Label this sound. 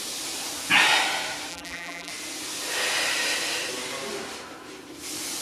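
breathing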